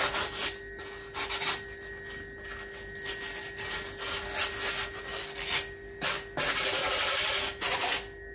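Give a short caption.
Hand tool scraping and rubbing the flange face of a rusty cast-iron manifold to clean it, in quick irregular strokes.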